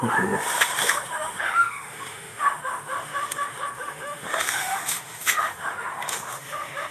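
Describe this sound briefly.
Chickens clucking with a rooster crowing, short repeated calls coming in quick runs, with a few sharp clicks.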